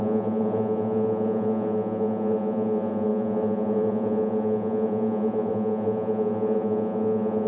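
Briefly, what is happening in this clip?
Light aircraft's piston engine and propeller at takeoff power during the takeoff roll and climb-out, a steady drone that holds one pitch.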